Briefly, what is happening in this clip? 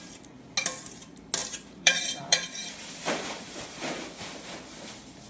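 Kitchen dishes and utensils clinking.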